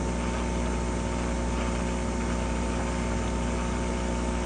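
Hot-air rework station blowing steadily through its nozzle while it reflows solder paste: an even hiss with a faint steady hum.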